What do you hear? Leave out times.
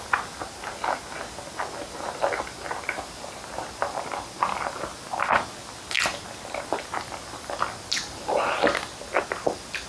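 Close-miked mouth sounds of chewing soft steamed potato: small wet clicks and smacks at an irregular pace.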